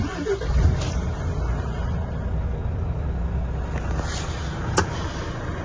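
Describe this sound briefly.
2017 Volvo FM420 tractor unit's 13-litre straight-six diesel engine starting, heard from inside the cab.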